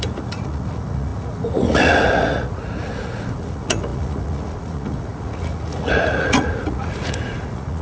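A man grunts with effort three times, and a few sharp clicks and taps sound as a shoulder bolt is worked into the mount of a tractor's hydraulic lift ram.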